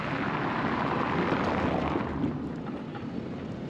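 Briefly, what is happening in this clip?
City street traffic: a steady engine hum.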